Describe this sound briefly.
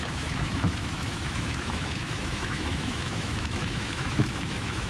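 Heavy rain mixed with hail pelting down, a steady dense hiss with a few sharper ticks of hailstones striking.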